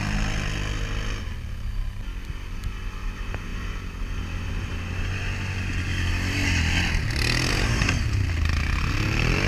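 Quad-bike engines, a Can-Am 1000 and an Access 650, revving up and down as the ATVs climb a dirt trail. The engines are louder near the start and again toward the end, with a quieter stretch in the middle.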